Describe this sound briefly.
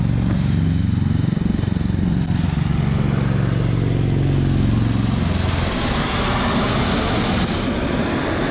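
Two V-22 Osprey tiltrotor aircraft flying low overhead.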